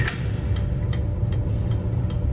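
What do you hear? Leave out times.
Light, irregular clicks and taps as a roll of packaging film is handled and slid onto the metal unwind shaft of a pillow packing machine, over a steady low hum.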